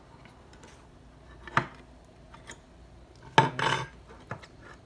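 A metal spoon clinking and scraping against an open tin can while scooping out food, in a few separate knocks with a louder clatter about three and a half seconds in.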